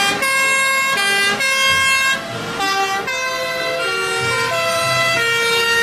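Two-tone sirens of several fire engines on call, each a steady note switching back and forth between a high and a low pitch, the horns overlapping out of step with one another.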